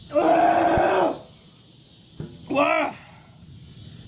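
A man's drawn-out yell lasting about a second, then a shorter wavering cry about three seconds in. He is crying out in pain from the burning heat of a very hot pepper he has eaten.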